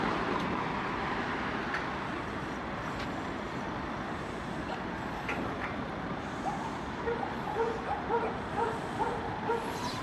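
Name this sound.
siren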